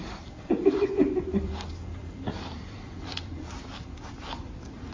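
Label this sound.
dog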